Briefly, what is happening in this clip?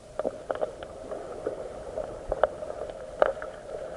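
Muffled underwater sound through an action camera's waterproof housing: a steady low hum and gurgling water, broken by frequent sharp clicks and knocks.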